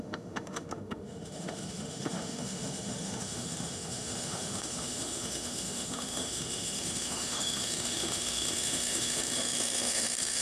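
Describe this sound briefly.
HO-scale electric switcher locomotive model running along its track, its small motor and gears whirring steadily.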